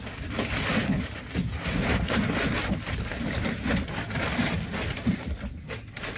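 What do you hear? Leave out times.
White Swiss Shepherd puppies and an adult dog playing around a nylon play tent on wooden decking: claws scrabbling and pattering on the boards and the tent fabric rustling, with a few short low-pitched calls.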